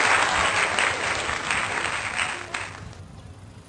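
A group of people applauding with dense, fast clapping that dies away about three seconds in.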